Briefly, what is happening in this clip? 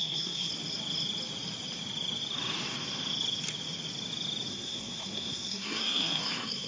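Night chorus of crickets.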